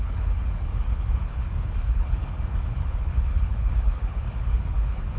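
Steady low background rumble with a faint hiss.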